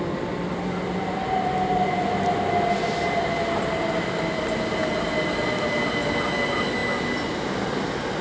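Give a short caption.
Trains moving through the station, with a motor whine of several tones that glide in pitch.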